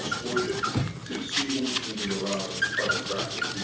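A cloth scrubbing a gas stovetop around a burner, an irregular scratchy rubbing of many short strokes.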